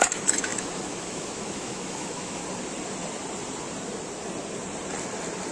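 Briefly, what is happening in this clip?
Steady rush of river water.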